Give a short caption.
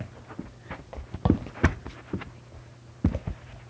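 Soccer ball being kicked and juggled on a carpeted floor: irregular soft thumps of foot-on-ball touches and footfalls.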